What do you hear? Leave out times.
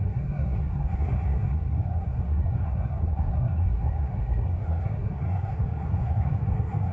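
Dubai Metro train running on an elevated track, heard from inside the carriage: a steady low rumble with a fainter whine above it.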